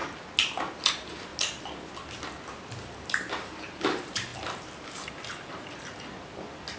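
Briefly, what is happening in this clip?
Wet chewing and lip-smacking of rice and mutton curry eaten by hand, with squelching as fingers mix the rice into the curry.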